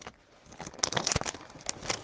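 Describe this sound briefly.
Crinkling and tearing of a trading-card pack wrapper being ripped open.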